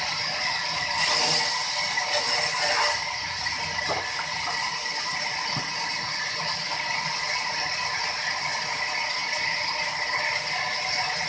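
Sawmill's large band saw running with a steady, even whine, under mechanical rattling and clatter; louder clattering knocks come about one and two and a half seconds in.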